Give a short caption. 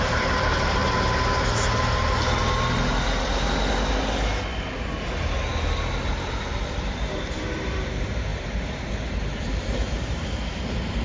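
Diesel semi-truck engine running as the tractor-trailer rolls slowly past, a steady deep rumble.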